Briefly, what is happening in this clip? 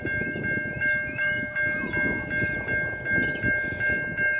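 Level-crossing warning bell ringing steadily, with wind buffeting the microphone.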